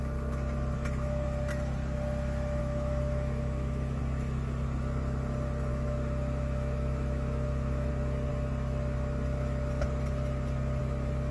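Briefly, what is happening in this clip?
Hydraulic pump steadily humming as it powers a push-pier ram, driving a steel pier section down into the soil beneath a house foundation.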